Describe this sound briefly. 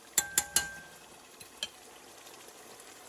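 Chorizo and tomato sauce sizzling and simmering in a stainless steel pot while a spoon stirs it, clinking against the pot several times.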